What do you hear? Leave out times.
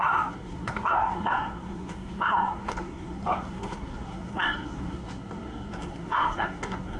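A dog barking.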